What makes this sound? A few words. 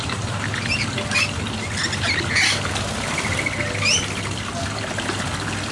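lorikeet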